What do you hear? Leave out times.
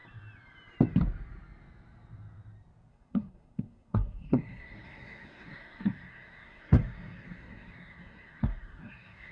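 Fireworks close by: a ground-launched firework throwing up a column of sparks gives a continuous high whistling made of many short falling notes. About a dozen sharp bangs sound at irregular moments.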